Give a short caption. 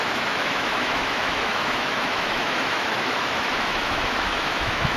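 Steady rushing of a creek's running water.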